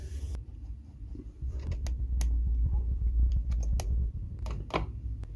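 Scattered sharp clicks and light knocks of wooden fence parts and their bolts and wing nuts being handled on a homemade router table, starting about one and a half seconds in, the loudest about four and a half seconds in, over a low rumble.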